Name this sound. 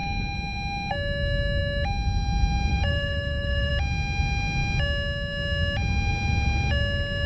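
level crossing siren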